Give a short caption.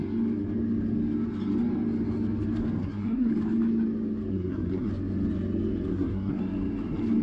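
Revolt RV400 electric motorcycle being ridden over a rough dirt road, a steady low hum with road and wind noise.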